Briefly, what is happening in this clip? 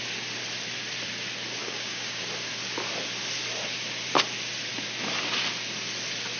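Steady sizzling hiss of hot oil frying in a deep fryer, over a low steady hum, with occasional sharp knocks and clatters.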